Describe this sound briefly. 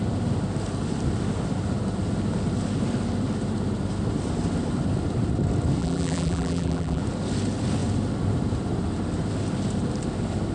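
Steady wind buffeting the microphone over the rush of sea water along a sailboat's hull as it sails along.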